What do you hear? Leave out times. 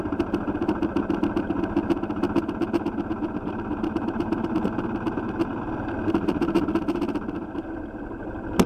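Motorcycle engine running steadily while the bike rides along, heard from on the bike.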